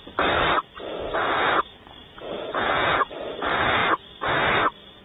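Barn owl giving a series of harsh, breathy hisses, about seven in a row at roughly one a second, each lasting about half a second.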